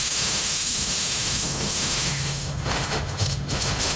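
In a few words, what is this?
dog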